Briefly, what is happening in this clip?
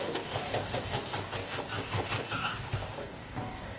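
Tobacco packing machine running through a repeating cycle.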